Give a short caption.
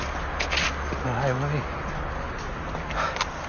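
Footsteps of trail runners climbing a steep, wet, muddy path through grass and undergrowth: irregular short steps over a steady low rumble.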